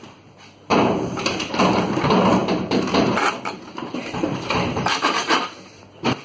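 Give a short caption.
A small saw file rasping across the steel teeth of a Disston backsaw held in a clamp.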